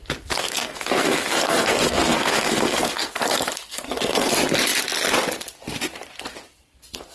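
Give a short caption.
A plastic shopping bag and a bag of bird seed crinkling and rustling as they are handled and the seed bag is pulled out of the shopping bag. It comes in irregular stretches, with a few sharper, louder crackles.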